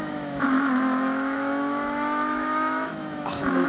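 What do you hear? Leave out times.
Car engine accelerating through the gears.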